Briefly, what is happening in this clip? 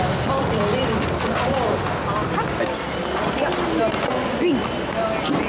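Indistinct chatter of several voices, with scattered sharp clicks.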